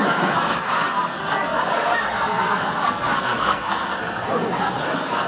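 Many people laughing together, a steady wash of crowd laughter.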